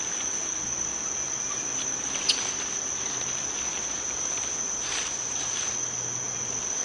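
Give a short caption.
Insects in the forest making a steady, unbroken high-pitched drone, with scattered brief clicks and rustles over it.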